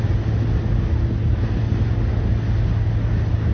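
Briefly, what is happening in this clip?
Small water-taxi boat's engine running steadily under way, a low drone, mixed with rushing wind on the microphone and water noise from the hull.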